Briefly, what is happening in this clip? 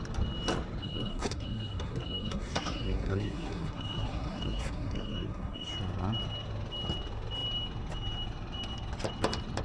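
A vehicle reversing alarm beeping steadily with high, evenly spaced beeps over a heavy engine running low. Scattered knocks and clatter come and go.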